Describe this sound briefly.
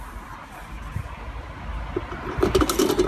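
Engine oil dipstick being handled.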